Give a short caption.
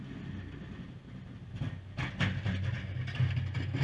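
Ford F-150 pickup pushing a Fisher HT plow blade drives up and passes close by.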